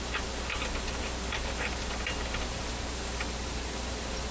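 Vacuum-tube PA amplifier humming steadily at a low pitch, with about half a dozen small, irregular clicks as its pilot-light socket is handled. The hum is the fault being hunted, which the owner traces to the pilot-light wiring.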